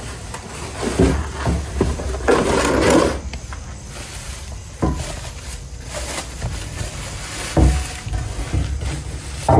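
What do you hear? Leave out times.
Cardboard box and plastic wrapping handled as a new oil pan is unpacked on a wooden workbench.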